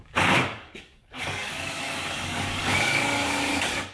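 Makita cordless drill, a short burst and then running steadily for nearly three seconds, slightly higher near the end, as it spins off a push-on clip that holds the grille to the bonnet.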